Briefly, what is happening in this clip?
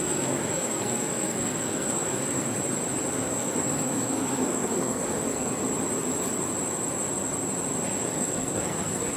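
Steady, unbroken high-pitched drone of insects in the surrounding forest.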